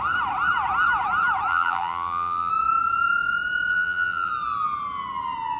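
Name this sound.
siren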